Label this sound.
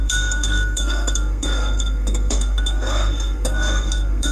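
clinking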